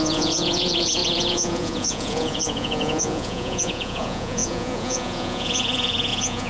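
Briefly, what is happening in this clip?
Bees buzzing in flight, a steady hum that wavers up and down in pitch.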